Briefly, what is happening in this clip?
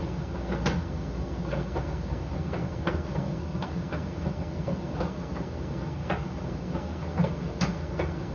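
AEG heat pump tumble dryer in its sensing phase, turning the drum in slow tumbles.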